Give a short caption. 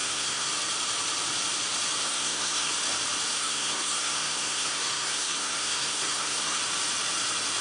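Large band sawmill's blade running and cutting lengthwise through a coconut palm log: a steady sawing hiss with several steady high tones.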